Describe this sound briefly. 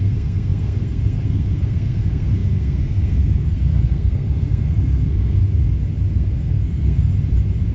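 Steady low rumble of a Boeing 777-300ER's cabin noise during descent, the engines and airflow heard from inside at a window seat.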